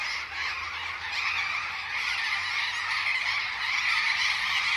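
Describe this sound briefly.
A large flock of birds perched on overhead wires, all calling at once: a dense, unbroken din of harsh squawks.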